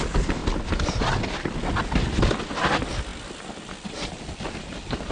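Mountain bike descending a wet, rocky trail: tyres rolling and clattering over rocks and roots, with irregular knocks and rattles from the bike over the rough ground and a steady low rumble underneath.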